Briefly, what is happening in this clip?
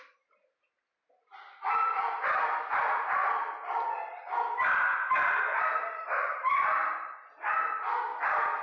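Dogs barking and yelping in repeated bouts.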